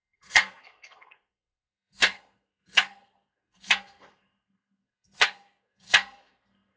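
Kitchen knife chopping celery stalks on a wooden cutting board: about eight sharp, separate chops, roughly one a second at an uneven pace.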